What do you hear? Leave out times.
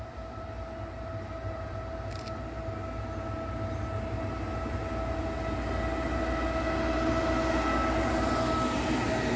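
Trenitalia Vivalto double-deck regional train coming into the station.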